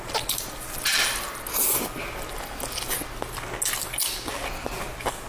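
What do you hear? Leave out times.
Close-up eating sounds: biting into and wetly chewing a large stuffed bun dipped in chili sauce, with many small mouth clicks and smacks.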